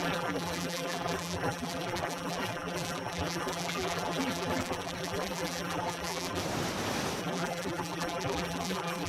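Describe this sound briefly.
Waste-sorting line running: conveyor belts and sorting machines give a steady, dense rattle and clatter as waste moves along the lines.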